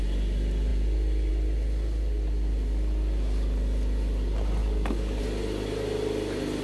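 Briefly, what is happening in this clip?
2018 Chevrolet Camaro engine idling steadily.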